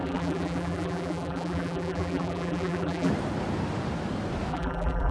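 Steady wash of sea waves with wind.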